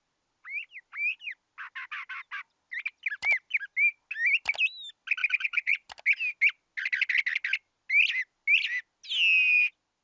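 LeConte's thrasher singing: a varied run of short phrases, slurred whistles and rapid buzzy trills. It ends about nine seconds in with a longer whistle sliding down in pitch.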